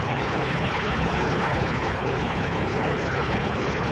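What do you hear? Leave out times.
Motorcycle being ridden at steady speed: a constant engine hum under a steady rush of wind and road noise on the bike-mounted microphone.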